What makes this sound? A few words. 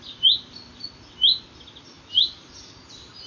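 bird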